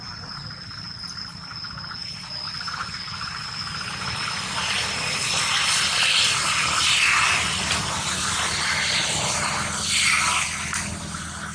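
Insects buzzing: a steady high whine that fades out by the middle, and a hissing chorus that swells in the middle and dies down near the end, with one sharp click shortly before the end.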